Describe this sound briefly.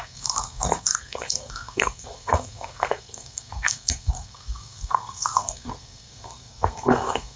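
Close-miked chewing of dense, sticky yakgwa (Korean honey cookie), with many short, irregular wet mouth clicks and smacks.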